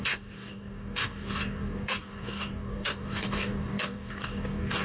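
A shovel chopping into packed snow about once a second, each stroke a short sharp strike, over a steady low hum.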